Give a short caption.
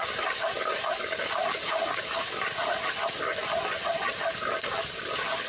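Hot oil and spices in a wok over a wood fire, sizzling loudly with steam.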